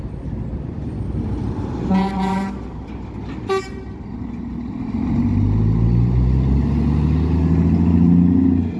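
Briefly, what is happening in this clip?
Heavy truck engines running in street traffic.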